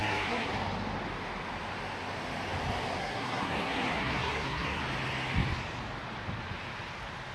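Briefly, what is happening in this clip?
Highway traffic passing close by: a steady rush of tyres and engines that swells and fades as cars go by, over a low engine hum.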